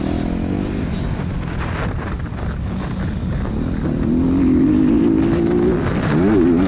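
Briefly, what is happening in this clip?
Motocross dirt bike engine, heard close from the bike's own camera, revving up and falling back again and again as the rider accelerates, shifts and backs off around a dirt track.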